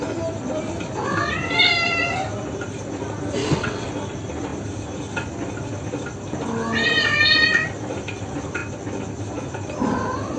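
Cat meowing three times: a rising-and-falling meow about one and a half seconds in, a longer, louder meow around six and a half seconds in, and a shorter one near the end.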